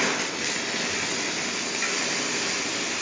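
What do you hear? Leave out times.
Stick-welding (MMA) arc.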